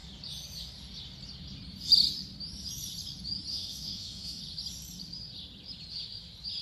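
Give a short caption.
Small birds calling in short, sharp chirps, many in quick clusters with louder bursts scattered through, over a low steady rumble.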